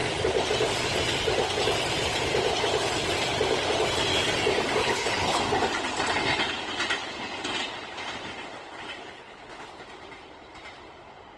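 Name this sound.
passenger train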